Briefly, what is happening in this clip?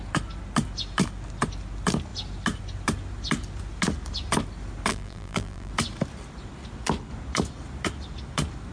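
Hatchet chopping into a length of wood held upright on a chopping block, hewing it to shape.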